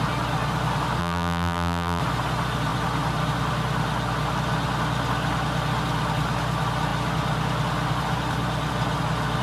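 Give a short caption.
Kubota combine harvester's diesel engine running steadily at constant speed, with a thin steady whine above the engine note.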